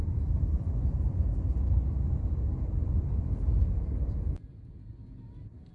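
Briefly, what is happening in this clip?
Steady low rumble of engine and road noise inside a Toyota car's cabin while driving.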